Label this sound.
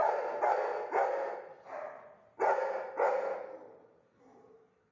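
dog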